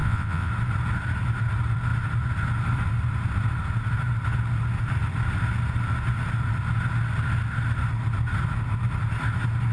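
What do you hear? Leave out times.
Road vehicle cruising at a steady speed on a highway: an unbroken engine drone with a steady rush of road and wind noise, no change in speed.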